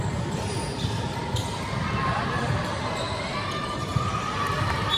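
Basketball game in a gym: a ball bouncing on the hard court among faint squeaks and background crowd voices.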